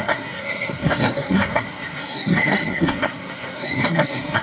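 A GWR passenger train's wheels knocking in irregular clusters over rail joints and points, with brief high wheel squeals and a steady low rumble.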